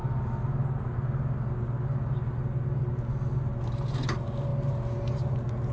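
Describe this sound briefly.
Steady low mechanical hum.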